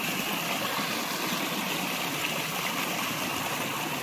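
Water rushing and splashing as a steady flow, pouring through a fine-mesh fishing net held against the current.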